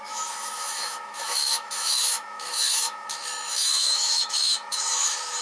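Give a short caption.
A wood lathe spins up and runs while a turning gouge cuts the spinning workpiece in a series of short passes, heard as a scraping noise over the motor's steady hum.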